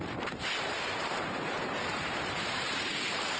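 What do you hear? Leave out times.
Wind rushing hard over the jumper's camera microphone as the parachute canopy is dived into a steep turn for landing.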